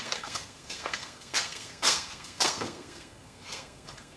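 A few light knocks and clatters at irregular intervals, things being handled and set down.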